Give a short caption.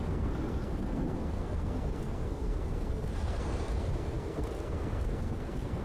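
Thunderstorm: low thunder rumbling continuously over steady rain.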